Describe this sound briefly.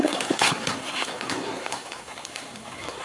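A husky's paws shuffling on a carpet, its claws clicking, with scattered light taps and rustles and a few louder knocks.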